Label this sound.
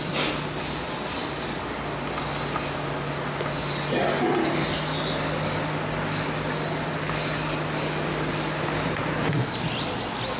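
insects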